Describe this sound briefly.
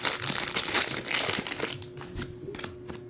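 Foil Pokémon booster-pack wrappers crinkling and tearing as packs are opened by hand, with cards handled in between.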